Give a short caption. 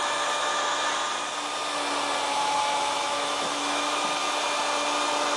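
Handheld router with a template-following pattern bit cutting through a mahogany tabletop, the motor running with a steady high whine over the noise of the cut.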